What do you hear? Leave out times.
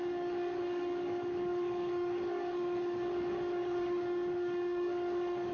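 Electric multiple-unit (MEMU) train running at speed, with steady wind and track noise. A train horn gives a short toot.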